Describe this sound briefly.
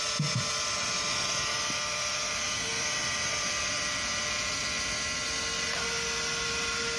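Electric rotisserie motor running steadily, turning the spit with a hum made of several steady tones.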